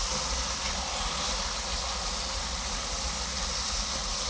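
Ground pork and beef with onion sizzling steadily in a hot cast-iron kazan as it fries and browns.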